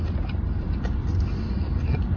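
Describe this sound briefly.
Chewing and crinkling of a paper burger wrapper with small scattered clicks, over a steady low hum inside a car.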